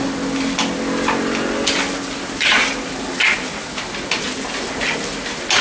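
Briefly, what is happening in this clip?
Metal spoon clicking and scraping against a mixing bowl in short irregular knocks while cake crumbs are stirred into chocolate pudding mix.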